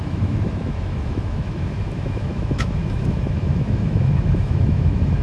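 Steady low rumble of a minibus's engine and tyres heard from inside the cab while driving, with a single sharp click about two and a half seconds in.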